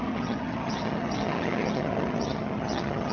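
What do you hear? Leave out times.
Federal Signal STL-10 outdoor warning siren winding down after its blast, its low tones slowly sinking as the rotor coasts.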